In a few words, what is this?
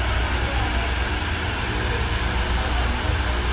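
wall fan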